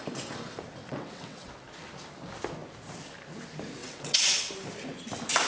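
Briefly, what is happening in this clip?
Longsword sparring: feet shuffling and stepping on a wooden floor, with scattered knocks.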